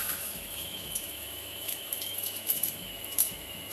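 Crushed nacho chip crumbs sprinkled into a pan of melted cheese and cream, giving light scattered crackles and ticks.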